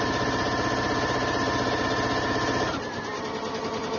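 Baby Lock Allegro sewing machine running a straight stitch at a steady fast speed, its motor hum and rapid needle strokes even. About two and a half seconds in it slows to a lower, steady speed and keeps stitching.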